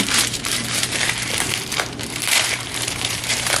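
Clear plastic packaging crinkling and crackling in irregular bursts as it is pulled open by hand to free a light bulb.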